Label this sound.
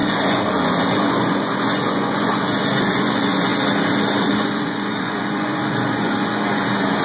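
grinder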